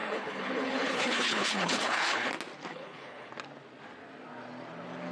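Turbocharged K24-swapped EG Civic time-attack car's engine. Its revs fall about one and a half seconds in, with a loud run of exhaust pops and crackles as the driver lifts off. It then quietens, and the engine note comes back near the end.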